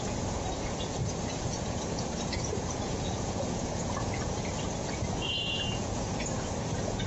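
Heavy monsoon rain falling on a street: a faint, steady hiss with scattered drips and patters. A brief high-pitched tone sounds about five and a half seconds in.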